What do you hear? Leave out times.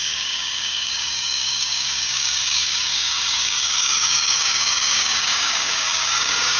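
Kubota M6040SU tractor's diesel engine running steadily under load as its rotary tiller churns through wet mud.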